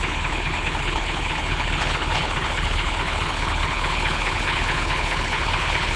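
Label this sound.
diesel engine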